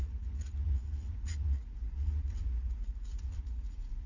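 Hands handling a block of polystyrene foam with a flat metal template held against it: light rubbing and scraping, over a low thumping rumble.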